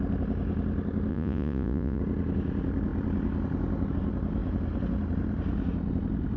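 A vehicle engine running steadily, with a heavy low rumble under it.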